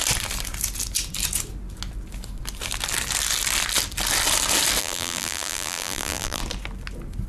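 Clear plastic wrapping crinkling as it is pulled off a cable by hand. There are scattered crackles at first, then a few seconds of steady crinkling that stops about two-thirds of the way through.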